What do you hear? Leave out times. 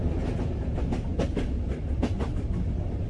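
Train running along the track: a steady low noise with the clickety-clack of wheels over the rail joints.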